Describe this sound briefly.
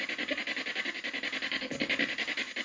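Ghost-box style radio sweep played through a small speaker.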